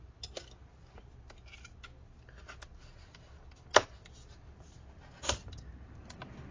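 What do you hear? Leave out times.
Edge clips of a laptop's bottom cover snapping into place as the cover is pressed on by hand.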